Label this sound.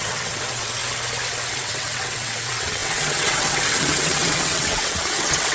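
sump pump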